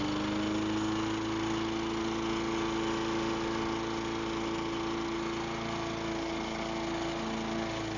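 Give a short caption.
Small four-stroke lawn mower engine, fed on gasoline vapor from a bubbler vaporizer instead of liquid fuel, catches at once.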